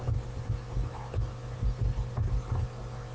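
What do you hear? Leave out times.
A run of soft, irregular low thuds from a pen stylus being written with on a tablet, picked up through the desk and microphone over a steady low hum.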